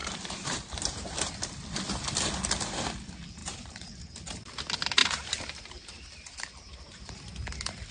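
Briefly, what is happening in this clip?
Rustling and crunching of leaves and undergrowth underfoot and against the body, irregular.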